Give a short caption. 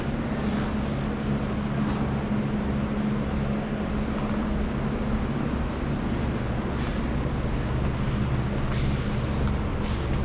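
Steady low machinery hum, a few steady droning tones over a low rumble, with a few faint knocks scattered through it.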